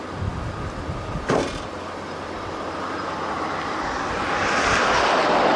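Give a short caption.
A car passing on the highway.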